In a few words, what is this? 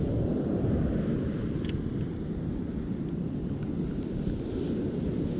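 wind and surf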